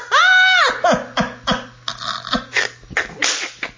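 A high-pitched vocal squeal that rises and falls, then a string of short bursts of laughter.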